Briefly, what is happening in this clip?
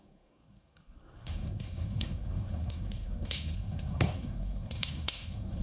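Freshly lit log fire crackling.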